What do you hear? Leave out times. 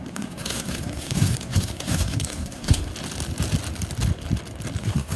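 Thin clear plastic bags crinkling and rustling without pause as soft squishy toys are handled and squeezed inside them, with some duller handling bumps.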